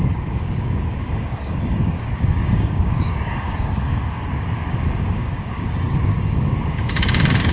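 Wind rumbling on the microphone, and about seven seconds in a short, rapid drum roll of under a second: a great spotted woodpecker drumming on a metal fitting.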